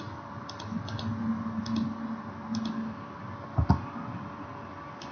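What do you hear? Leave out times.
Computer keyboard typing.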